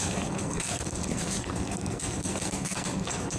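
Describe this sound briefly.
Spatula scooping thick mayonnaise out of a jar and dropping it into a mixing bowl.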